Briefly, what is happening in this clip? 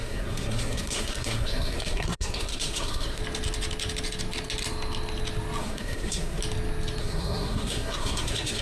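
Metal hand tools clicking and clinking on motorcycle drive parts in a quick, irregular series of small knocks, over a steady hum.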